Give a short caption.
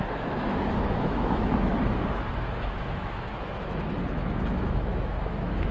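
Wind buffeting the microphone of a camera on a moving bicycle, a gusty low rumble that rises and falls throughout.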